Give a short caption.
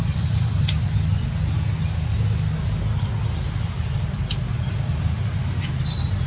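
Outdoor ambience.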